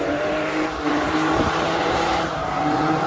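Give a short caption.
Two BMW drift cars circling in tandem: engines revving up and down over and over, with the rear tyres spinning and screeching.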